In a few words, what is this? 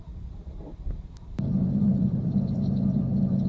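drone music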